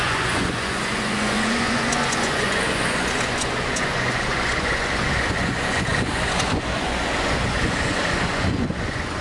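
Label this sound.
car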